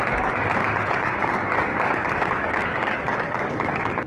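Arena audience applauding a point just won, a steady dense patter of clapping that cuts off abruptly near the end.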